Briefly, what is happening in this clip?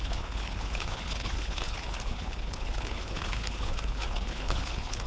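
Heavy rain hitting the windshield and roof, heard from inside the cabin of a 2010 Toyota Camry at highway speed, over a steady low rumble of tyres on wet pavement.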